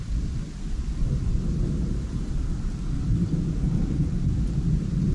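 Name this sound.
thunder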